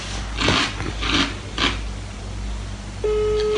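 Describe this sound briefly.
Telephone ringback tone heard through a smartphone's loudspeaker.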